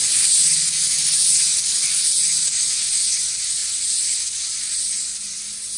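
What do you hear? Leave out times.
Clockwork wind-up toy whirring as it walks: a steady hissing buzz over a low hum that slowly fades.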